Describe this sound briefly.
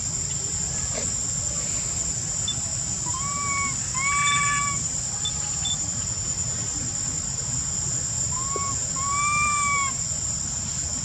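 Steady high-pitched insect drone.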